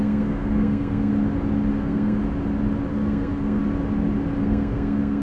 Maribor, Einspielerjeva, flour mill - silo resonances
the various drones created by the machinery of the flour mill interfere at certain spots, in manifold pattern, audible all over the place.
(SD702, DPA4060)
Maribor, Slovenia, 29 May 2012